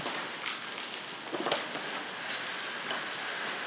OUT OF ERA/Lille abandonned factory - OUT OF ERA/Granules & pipes
Playing with strange material in abandonned factory.